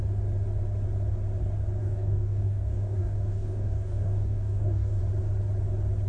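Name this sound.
potter's wheel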